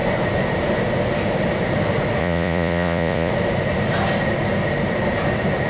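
Steady noise of a commercial gas wok burner running under a large wok of crayfish boiling in broth, with a thin steady whine over it.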